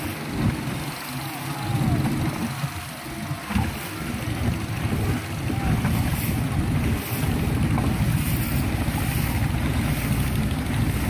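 A boat motor runs steadily under wind buffeting the microphone, with faint distant shouting over the water.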